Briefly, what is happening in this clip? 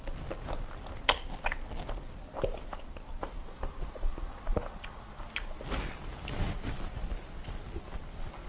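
Close-miked chewing and lip smacking on a soft cream-filled bun: irregular wet mouth clicks and smacks, with no words.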